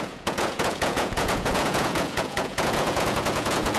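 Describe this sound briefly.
Heavy small-arms gunfire.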